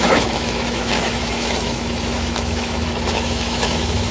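Vegetable stew simmering quietly in a large pan as it is stirred with a slotted spatula, with a brief knock of the spatula against the pan near the start, over a steady low hum.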